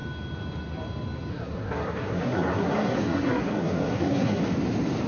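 D19E diesel-electric locomotive passing close by, its engine running loud, followed by its passenger coaches rolling over the rails. The noise swells sharply about one and a half seconds in, as a faint steady tone cuts off.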